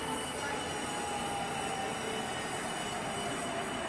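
Eurocopter Dauphin helicopter running on the ground with its rotor turning: a loud, steady rush of turbine and rotor noise with a thin high turbine whine, and a lower whine that slowly falls in pitch.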